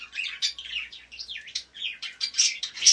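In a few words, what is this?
parrot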